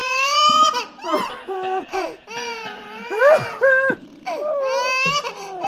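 A high-pitched voice crying or wailing in a run of cries, each sliding up and down in pitch, with short breaks between them.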